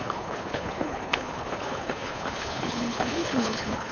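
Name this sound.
footsteps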